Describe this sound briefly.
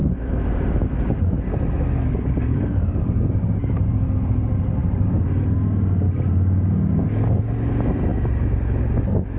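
KTM twin-cylinder motorcycle engine running under way, its pitch rising and falling repeatedly with throttle and gear changes, with wind noise on the microphone.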